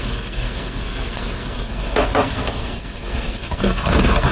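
Chicken livers, shallots and garlic sizzling steadily in hot olive oil in a nonstick skillet. A few sharp knocks about one and two seconds in as the spice jar and knife are set down on the counter.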